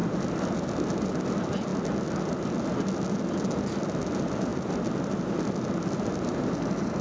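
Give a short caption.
Airliner cabin noise in flight: the steady, even rumble of the jet engines and rushing air heard from a window seat, with a low droning hum running under it. The plane is descending.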